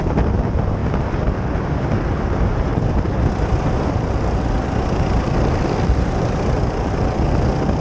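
Go-kart driving at speed on an asphalt track, its running noise mixed with wind buffeting the microphone, steady throughout.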